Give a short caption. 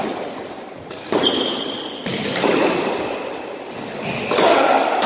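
Squash rally.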